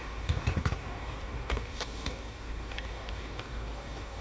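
Computer keyboard keystrokes: a quick run of key taps in the first second, then three single clicks spaced a few tenths of a second apart, over a faint steady hum.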